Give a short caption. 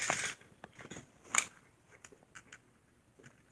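Fingers working the plastic dispenser of a toy gumball machine.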